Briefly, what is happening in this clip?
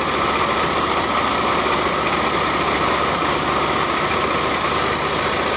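Diskmill 45 disk mill with steel-toothed blades running steadily under load as it grinds grain, together with the engine that drives it, a continuous even machine noise.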